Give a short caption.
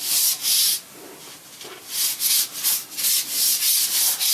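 A cloth rubbed hard back and forth across a tabletop mat, wiping up spilled methylated spirits: several bursts of brisk scrubbing strokes with short pauses between.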